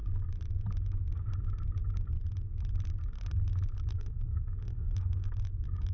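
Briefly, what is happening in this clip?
Wind buffeting the microphone of a camera mounted at the top of a sailing dinghy's mast: a loud, steady low rumble with frequent small clicks and rattles.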